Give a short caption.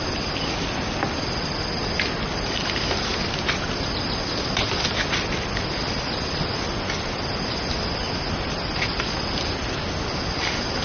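Insects chirring in a steady high-pitched drone.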